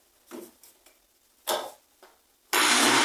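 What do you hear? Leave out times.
A few light knocks.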